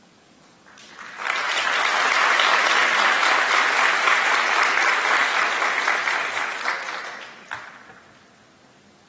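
Audience applauding: the clapping starts about half a second in, swells quickly, holds, and dies away around seven and a half seconds in.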